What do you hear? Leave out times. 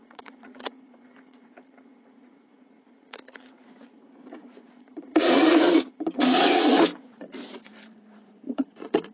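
Hand-work sounds: scattered clicks, taps and scrapes of small metal and plastic parts being handled.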